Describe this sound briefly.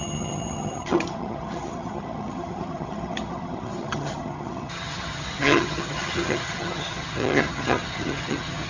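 Kitchenware being handled against a steady hiss.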